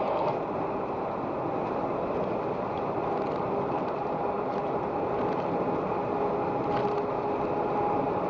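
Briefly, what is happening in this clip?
Steady engine and road drone inside a moving vehicle's cab at highway speed, with faint steady tones.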